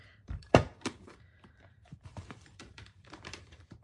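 Hard plastic clicks and knocks as a stamp-block storage case is shut and moved and a clear acrylic stamp block is set down and handled on the desk: a sharp clack about half a second in, a second one just after, then a run of lighter taps and clicks.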